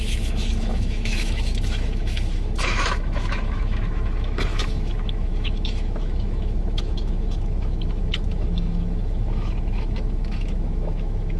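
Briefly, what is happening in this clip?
Steady low rumble of an idling car heard inside the cabin.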